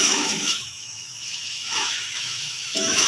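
A metal spoon stirs and scrapes through chicken and bitter gourd frying in a metal pot, with sizzling that swells with each stroke.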